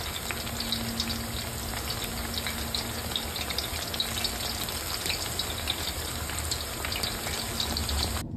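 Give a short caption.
Thin eggplant slices frying in hot canola oil.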